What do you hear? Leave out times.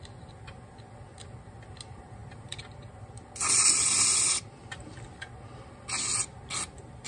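Hissing bursts of spray cleaning out the inside of a Honda GL1500 carburetor body.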